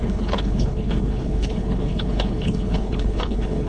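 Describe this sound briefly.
A person chewing a mouthful of crispy fried chicken close to the microphone, with scattered small crunching and wet mouth clicks over a steady low hum.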